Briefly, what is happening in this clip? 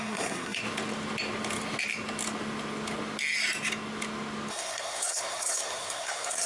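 Screwdriver working the long spring-loaded screws on the aluminium CPU cover plate of an IBM z9 mainframe processor board: scattered metallic clicks, taps and scrapes.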